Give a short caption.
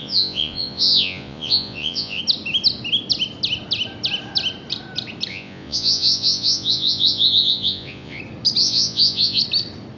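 Small birds chirping in quick high-pitched trilled phrases, each a rapid run of short falling notes, with brief pauses between phrases.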